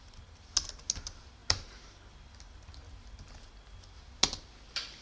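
Computer keyboard keys being pressed: a handful of sharp, separate keystrokes with pauses between them, the sharpest about a second and one and a half seconds in and again near the end.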